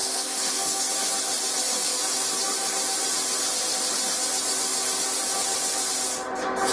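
Metal-turning lathe running under power, its tool fed by hand into the turning work, giving a steady scraping hiss over the steady hum and whine of the lathe's motor and gearing. The sound dips briefly and changes about six seconds in.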